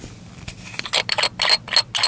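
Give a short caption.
Small glass jar of edible gold flakes handled close to the microphone: a quick run of sharp clicks and taps.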